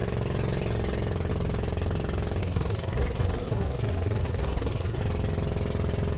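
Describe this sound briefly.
Fishing boat's engine running steadily.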